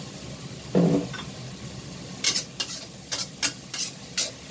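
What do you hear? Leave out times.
Vegetables stir-frying in a stainless steel wok.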